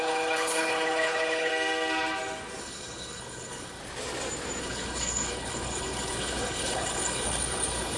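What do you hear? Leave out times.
A loaded freight train's tank cars and gondolas rolling slowly past.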